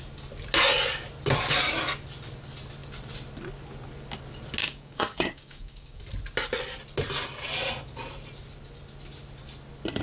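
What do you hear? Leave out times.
A serving utensil scraping in a pot and knocking against glass mason jars and a plastic canning funnel as beef tips and gravy are spooned into quart jars: scattered sharp clicks between several longer scraping stretches.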